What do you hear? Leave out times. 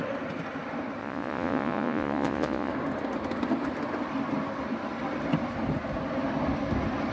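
Ride on a 7¼-inch gauge miniature train: the steel wheels of the passenger cars rolling on the rails, a steady rattling rumble with a few faint clicks.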